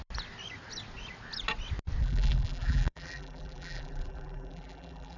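Birds calling repeatedly over low gusts of wind on the microphone, the audio cutting out briefly three times.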